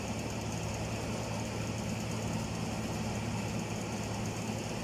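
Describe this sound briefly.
Steady low machine hum with an even hiss behind it, unchanging throughout.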